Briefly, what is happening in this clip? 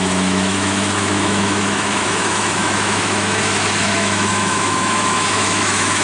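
Kubota DC-70 Plus combine harvester's diesel engine running steadily under load while the machine cuts and threshes lodged rice.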